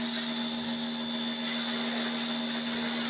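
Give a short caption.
Pressure washer running, its motor and pump giving a steady hum under the hiss of the high-pressure water jet spraying onto a car's windows and body.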